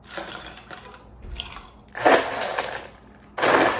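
Ice cubes clattering into a plastic blender jar, then a personal blender pulsed twice, its blades crushing the ice in loud grinding bursts.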